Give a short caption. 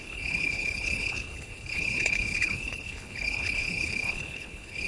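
Night chorus of calling animals in grass.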